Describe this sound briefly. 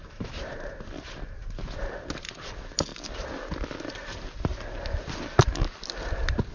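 Footsteps and shoe scuffs on bare granite rock while scrambling up a steep slab, with irregular sharp clicks and scrapes.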